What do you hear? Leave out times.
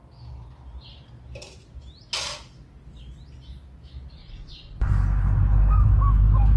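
Small birds chirping faintly in short repeated calls.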